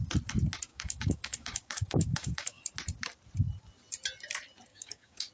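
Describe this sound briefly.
Palm kernels crackling and popping as they fry in a metal pot.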